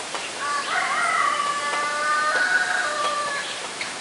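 A rooster crowing once: a single call of about three seconds starting about half a second in, rising at first and then held.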